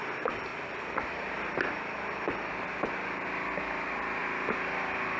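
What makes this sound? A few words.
footsteps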